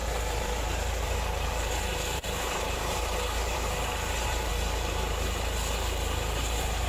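Trauma helicopter running on the ground just after landing, its turbine and rotor going steadily, with the rotor downwash buffeting the microphone as a deep rumble. The sound drops out for a split second about two seconds in.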